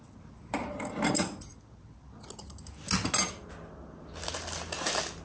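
Kitchen handling sounds while shaping and placing dough: a short rustle about half a second in, a couple of sharp clicks around the middle, then a papery rustle near the end as a dough ball is set down on a parchment-lined baking tray.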